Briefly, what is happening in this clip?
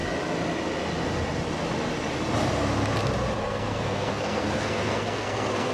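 Diesel engine of a New Holland tractor hauling a silage trailer, running steadily as it drives up and passes close by, its engine note dropping as it goes past in the latter part.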